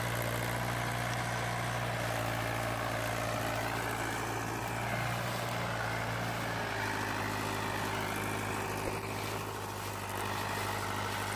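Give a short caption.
Mahindra 575 DI tractor's four-cylinder diesel engine running as it pulls a heavily loaded sugarcane trolley.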